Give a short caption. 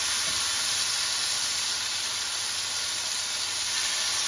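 Steady hiss at the gas stove under a frying pan with a little oil, as skewers of marinated chicken tikka are laid in to dry-roast.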